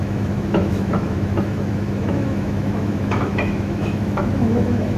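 Light hammer taps on the steel flange at the base of an electric motor: about nine short, irregular metallic knocks, one or two with a brief ring. A steady low hum runs underneath.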